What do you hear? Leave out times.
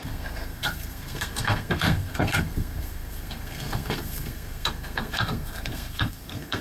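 Irregular plastic clicks and clatters from the links of a cable drag chain being handled and clipped onto a CNC machine's gantry.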